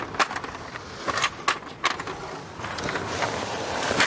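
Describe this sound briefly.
New patio awning fabric being slid along the camper's awning rail: a steady rasping scrape of the fabric's edge running through the rail channel, with frequent sharp clicks and knocks as it is pushed along.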